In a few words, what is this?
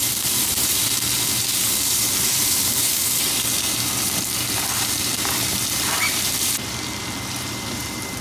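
frying food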